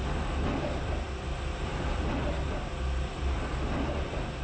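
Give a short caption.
Mazak Integrex mill-turn machine broach-shaping the square hardy hole in a steel anvil: a regular rhythm of cutting strokes over the machine's steady hum.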